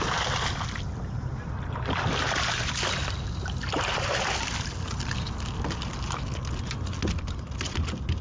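Hooked speckled trout thrashing and splashing at the surface beside a kayak, then water sloshing as a landing net scoops it out, over a steady low rumble. A few sharp knocks come near the end as the fish is lifted aboard in the net.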